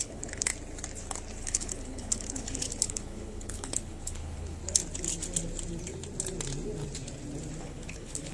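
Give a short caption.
Cats eating dry kibble, chewing with a quick irregular run of small crunches and clicks.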